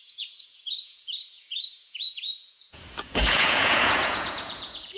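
Small birds chirping in quick repeated downward notes, then a single loud gunshot a little over three seconds in, its echo dying away over about a second and a half while a bird trills on.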